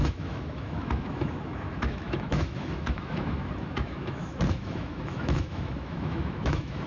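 Fireworks display: aerial shells bursting overhead with about nine loud, sharp bangs at irregular intervals, half a second to a second apart.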